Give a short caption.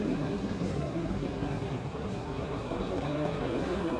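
Alstom Citadis low-floor tram running on street track.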